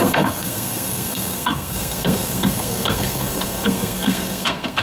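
Irregular clicks and light knocks, roughly one a second, as a gloved hand works metal suspension parts into place, over a steady hiss.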